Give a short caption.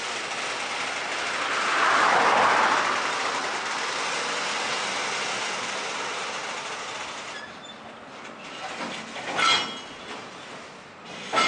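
Container wagons rolling slowly during shunting: steady wheel and rail noise.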